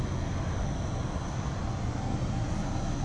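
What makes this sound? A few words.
car door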